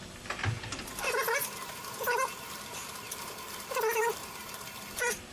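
Homemade straddle knurling tool's spring-loaded wheels rolling a knurl into mild steel on a lathe under freshly increased pressure, giving three short squeals and a few clicks over a faint steady mechanical sound.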